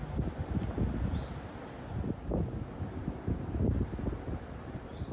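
Wind buffeting the microphone outdoors: a low, irregular rumble with short gusty surges.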